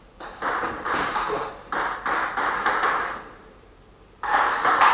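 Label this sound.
table tennis ball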